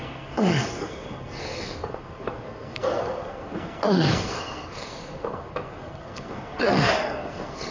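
A man's forceful straining exhales, three of them about three seconds apart, each starting sharp and falling in pitch, with quicker breaths in between: hard breathing through the reps of a heavy, slow dumbbell back-extension set.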